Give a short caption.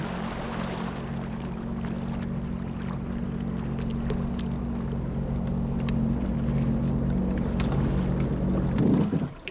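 Sea-Doo GTX 170 personal watercraft idling in at low speed, its engine tone steady and growing louder as it nears.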